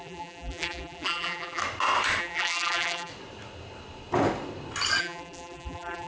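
Metal parts clanking and clattering as they are handled and set down on a workbench, then a cordless drill whirring briefly, about two and a half seconds in. A sharp clank follows a couple of seconds later, then lighter clatter.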